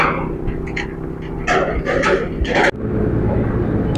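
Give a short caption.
Engines of heavy trucks loaded with containers running as a convoy drives past on a dirt track.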